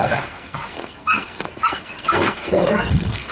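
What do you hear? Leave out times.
Old English Sheepdogs, an adult and a puppy, playing: many short, high yips and barks scattered through, with rougher lower sounds between them.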